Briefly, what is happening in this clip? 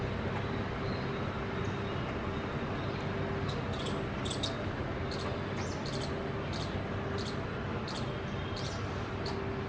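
Steady background hum and rumble with runs of rapid, short, sharp high-pitched chips from the palm squirrels and jungle babblers feeding on grain.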